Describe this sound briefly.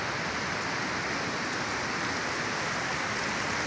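Neelum River rapids rushing over boulders: a steady, loud wash of white water.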